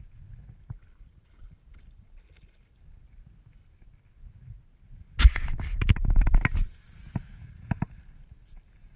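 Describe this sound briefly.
Daiwa spinning reel being cranked to retrieve a lure, faint, with light scattered clicks.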